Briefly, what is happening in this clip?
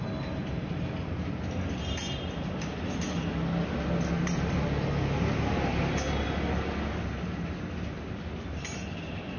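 Steel spokes clinking in short, scattered clicks as they are threaded one by one into the flange holes of an electric bicycle hub motor, over a steady low rumble.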